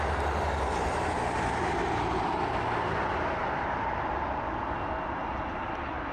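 Boeing 737 jet engines running as the airliner rolls past on the ground: a steady jet rush. It is loudest about halfway through, then slowly fades.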